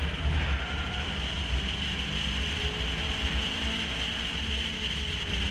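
Race car engine running steadily at speed, heard on board with heavy wind rush over the microphone and a deep low rumble.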